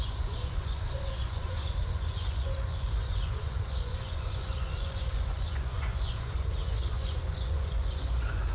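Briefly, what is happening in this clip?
Birds chirping and calling in many short, scattered notes over a steady low rumble.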